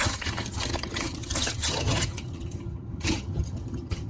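Plastic wrapper of a trading-card pack being torn open and crinkled by hand, a dense crackling for about three seconds, then dying down to quieter handling of the cards.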